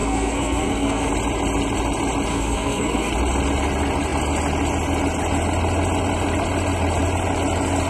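Ursus tractor diesel engine running steadily, with a constant hum over a low rumble that grows deeper and stronger about three seconds in.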